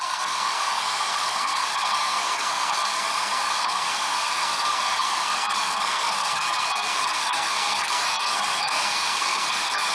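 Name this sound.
hair dryer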